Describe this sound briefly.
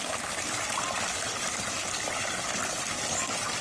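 Steady rush and splash of churning water, with Asian small-clawed otters splashing about in it and an occasional sharp click.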